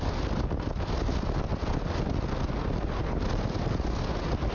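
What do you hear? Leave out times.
Steady wind buffeting the microphone of a motorcycle rider at road speed, with road and engine noise underneath.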